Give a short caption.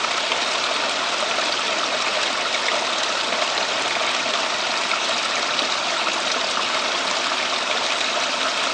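Steady running water from a garden water feature, an even trickling rush that does not change.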